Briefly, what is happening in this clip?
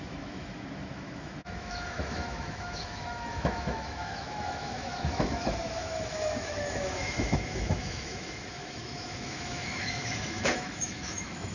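Kagoshima City tram running on ballasted track, its wheels clacking irregularly over the rail joints, while a level-crossing bell rings steadily.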